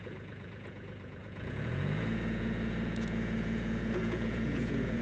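John Deere 2520 compact tractor's 27 hp Yanmar diesel engine idling, then throttled up about one and a half seconds in and held at a steady higher speed to power the backhoe's hydraulics for digging.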